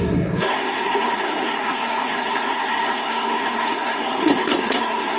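Laundry being handled on a metal clothes drying rack: three quick clicks or knocks about a quarter second apart, a little past halfway, over a faint steady hum.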